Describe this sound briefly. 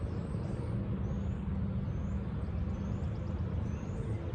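Spring woodland ambience: a steady low mechanical hum, like distant traffic, under small birds chirping now and then.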